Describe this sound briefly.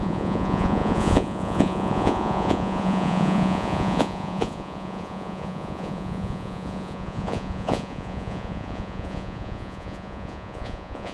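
SNCF TGV Atlantique high-speed trainset pulling out, its articulated cars rolling past close by with a steady rumble.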